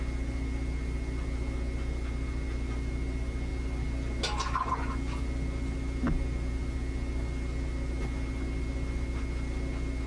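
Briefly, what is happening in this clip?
Steady hum and hiss of an old VHS recording.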